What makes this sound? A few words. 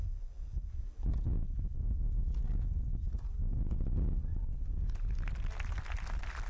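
tennis match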